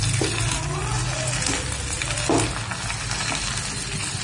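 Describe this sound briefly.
Water spinach sizzling and simmering in a small frying pan of broth while a wooden spatula stirs it.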